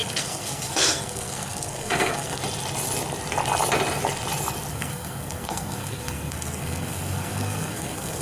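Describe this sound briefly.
Sugar syrup simmering in a stainless steel pot with a steady bubbling hiss, its sugar fully dissolved.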